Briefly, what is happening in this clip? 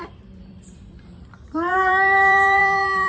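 Two male cats yowling at each other in a standoff.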